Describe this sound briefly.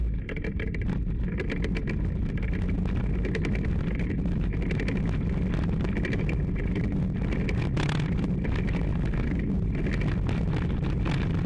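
Bicycle riding along a trail heard through a handlebar-mounted camera: a loud, steady rumble of wind and vibration with constant clicking and knocking from the camera mount. The mount is rattling for lack of cushioning. A few separate knocks come first.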